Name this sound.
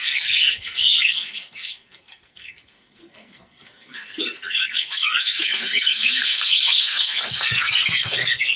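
cockatiel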